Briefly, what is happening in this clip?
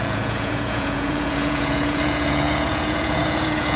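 Belarus tractor diesel engines running steadily while hauling sugarcane-laden trolleys.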